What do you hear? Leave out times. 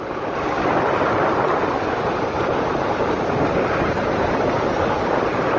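Steady heavy wind noise buffeting the microphone of a moving electric scooter.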